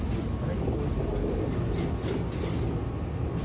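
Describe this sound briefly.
Hankyu Kyoto Line train's pneumatic double sliding doors closing over the steady low rumble of the stopped train.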